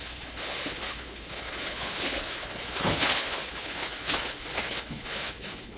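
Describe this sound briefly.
Rustling and handling noises as shopping items are taken out, with a couple of soft knocks.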